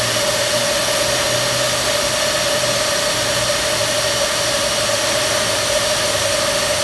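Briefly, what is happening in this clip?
A TIG welding arc on stainless steel runs steadily: an even hiss with a constant buzzing tone through it. It is an autogenous fusion weld, the inside corner of the joint being fused without filler rod.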